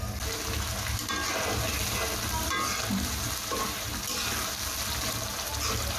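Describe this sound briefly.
Thick shrimp curry sauce sizzling in a metal karahi while a spatula stirs and scrapes against the pan, with irregular sharp scrapes.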